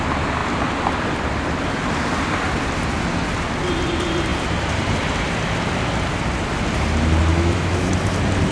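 Steady street and traffic noise along a tramway, with a low electric hum from an approaching tram growing louder in the last couple of seconds.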